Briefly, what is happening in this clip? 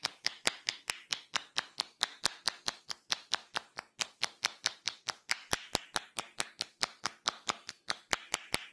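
Hands striking the scalp in rapid head-massage tapping: a fast, even stream of sharp snapping clicks.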